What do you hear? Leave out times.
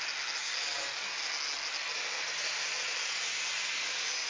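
Angle grinder fitted with a wood-shaping disc cutting into a timber beam.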